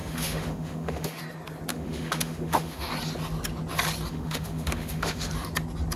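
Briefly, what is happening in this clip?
Pages of a coloring book being flipped by hand: paper rustling in many quick soft flicks and taps, over a low steady hum.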